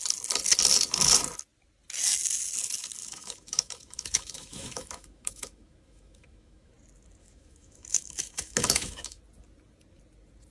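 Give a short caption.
Snap-off utility knife blade cutting through a bar of soap: crisp scraping and crunching strokes in bursts as thin slices and shavings come away.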